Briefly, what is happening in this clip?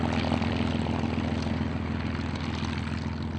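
A P-51D Mustang's Packard Merlin V-12 engine running at low power as the fighter taxis away, a steady propeller and exhaust sound that slowly grows quieter.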